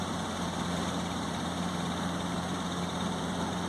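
Robinson helicopter in flight, heard from inside the cabin: a steady drone of engine and rotor, with a constant low hum under an even rushing noise.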